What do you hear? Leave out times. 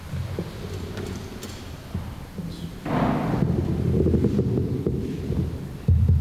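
Handling noise from a table microphone being picked up and moved on its stand.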